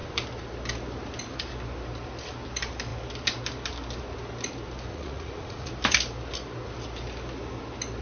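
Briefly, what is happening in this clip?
Scattered small clicks and knocks of a plastic clock case and its circuit board being handled and worked loose.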